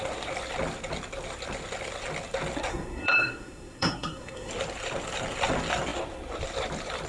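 Wire whisk beating batter by hand in a glass mixing bowl, a soft uneven swishing. Near the middle, two sharp clinks of the whisk against the glass, under a second apart, each ringing briefly.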